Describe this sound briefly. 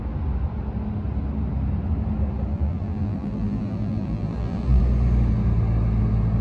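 Car engines idling at close range.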